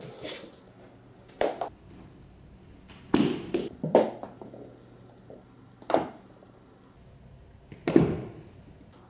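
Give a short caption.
Norwegian Forest cat playing with small toys on a laminate wood floor: scattered knocks and skitters as the toys are batted about.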